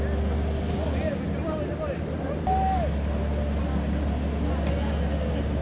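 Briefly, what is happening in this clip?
Boat engines running steadily under a babble of many people's voices.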